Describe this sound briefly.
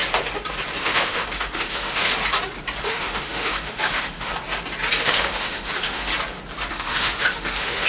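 Latex 260 modelling balloons squeaking and rubbing against each other as they are twisted and worked into shape by hand.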